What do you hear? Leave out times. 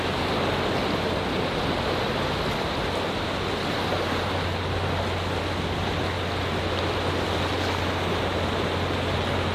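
Atlantic Ocean waves washing among coastal rocks, a continuous rushing surf with no single break standing out.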